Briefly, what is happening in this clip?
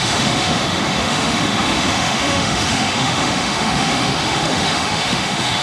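Steam locomotive working with its train, a steady loud hiss of steam over the rumble of the train.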